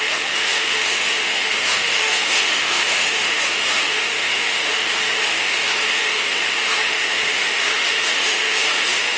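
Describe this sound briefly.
Bristle paintbrush scrubbing acrylic paint onto a stretched canvas: a steady dry rubbing made of many quick back-and-forth strokes.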